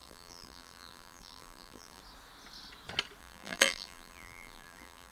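Songbirds chirping and trilling, with two sharp knocks a little after half-way, about a second apart, the second the louder.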